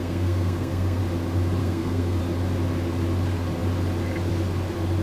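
Steady low hum with an even hiss: background room noise, with no distinct events.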